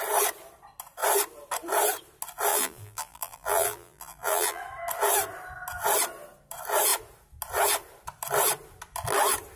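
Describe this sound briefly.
A thin saw file rasping across the teeth of a wood-cutting handsaw in quick, even strokes, sharpening the saw tooth by tooth.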